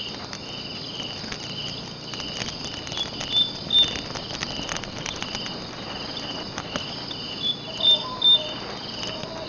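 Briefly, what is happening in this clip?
Night insects chirping in a steady pulsing chorus.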